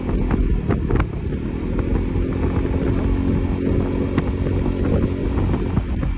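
Motorcycle engine running at a steady cruise of about 50 km/h, its pitch holding level, with wind rumbling on the microphone.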